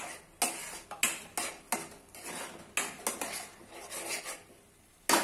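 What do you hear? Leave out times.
A steel spoon scraping and clinking against a kadai as a thick onion-tomato masala is stirred, in quick repeated strokes.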